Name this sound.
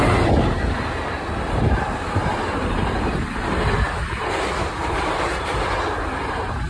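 freight train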